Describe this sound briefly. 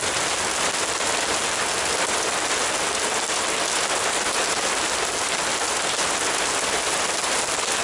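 Steady gentle rain falling, with many faint scattered ticks.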